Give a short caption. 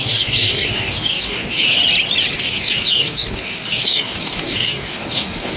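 A flock of budgerigars chattering and chirping all at once: a continuous, dense warble of many small parrot voices.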